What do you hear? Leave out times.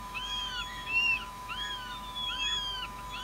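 Young northern goshawks on the nest calling over and over while squabbling over food.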